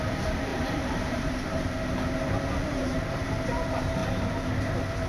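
Tama Toshi Monorail car heard from inside while it runs: a steady running noise with a constant low hum.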